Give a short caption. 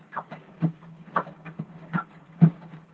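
Front-loading washing machine tumbling a wash load: wet clothes and water slosh and thud irregularly in the turning drum over a steady motor hum.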